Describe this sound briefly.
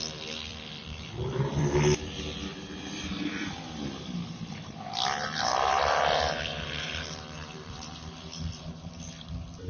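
Small racing motorcycles revving hard as they pass close by at speed, the engine note dropping in pitch as each goes past.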